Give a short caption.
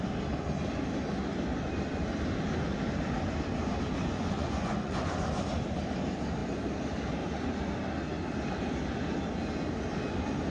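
Mixed freight train's cars rolling past: a steady, loud rumble of steel wheels on the rails, with a clickety-clack of wheels over rail joints.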